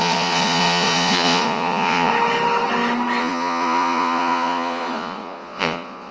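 Hot drinks machine dispensing hot chocolate, its motor and pump whirring steadily with a change of pitch partway through, then stopping about five seconds in; a sharp click follows.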